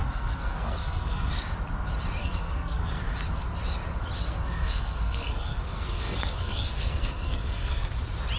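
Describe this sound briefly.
Birds chirping in the trees: many short, quick calls overlapping one another, over a steady low rumble.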